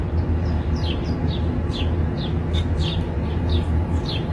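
A small bird chirping: short, falling chirps repeating two or three times a second, over a steady low hum.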